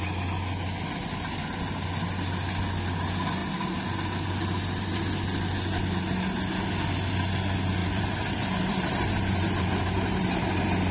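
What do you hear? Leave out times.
Kubota DC-68G Harvesking crawler combine harvester running steadily while cutting rice.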